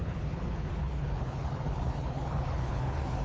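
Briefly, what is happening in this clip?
Steady engine drone and road noise inside a car's cabin at highway cruising speed, with a constant low hum.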